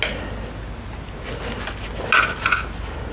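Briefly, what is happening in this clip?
Scattered clinks and knocks of metal parts and a screwdriver being handled on a motorcycle engine's cylinder head as the valve cover is lifted off and the rubber gasket is worked free.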